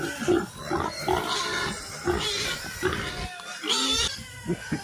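Pigs calling: a run of short, irregular low grunts, with a couple of brief, higher-pitched squeals about two and a half and three and a half seconds in.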